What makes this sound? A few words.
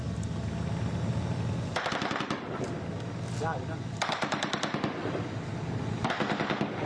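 gunfire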